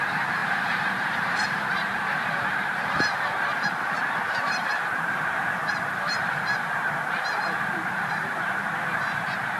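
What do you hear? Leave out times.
A large flock of geese calling overhead: many honks overlap into a continuous, steady din.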